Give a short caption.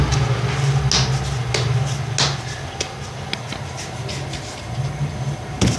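A low steady hum with a few sharp knocks and taps; the loudest.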